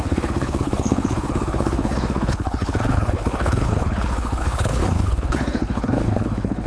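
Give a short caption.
Dirt bike engine running under load on a trail ride, its pitch rising and falling as the throttle is worked on and off.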